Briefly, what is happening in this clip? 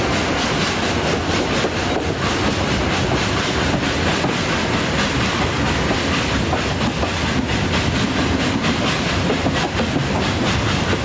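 Steam train running along the track with a steady rumble and wheel clatter over the rails.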